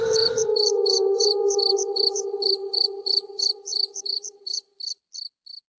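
Crickets chirping steadily at about four chirps a second, thinning out and stopping near the end. Under them a low, slightly wavering drone fades away about four and a half seconds in.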